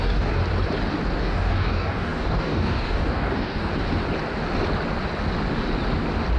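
Steady rush of flowing creek water, with a low rumble of wind on the microphone.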